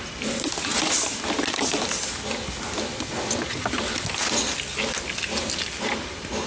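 Irregular taps and clicks of an elderly Shiba Inu's paws and claws on wooden boards as she shuffles about, sharpest around a half to one and a half seconds in and again about four and a half seconds in.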